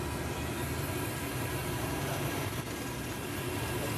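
Round pakoris deep-frying in a large karahi of hot oil: a steady sizzling hiss over a low, steady rumble.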